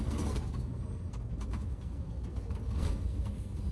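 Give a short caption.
Passenger bus engine and road noise heard from inside the cabin: a steady low drone.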